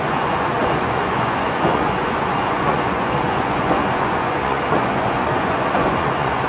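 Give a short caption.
JR Central 373 series electric multiple unit running at speed, heard inside its motor car: a steady rumble of wheels on rail with a faint steady whine over it.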